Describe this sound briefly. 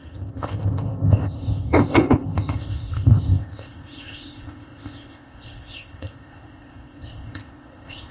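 Clinks of glass and crockery with dry rustling as dried herbs are handled.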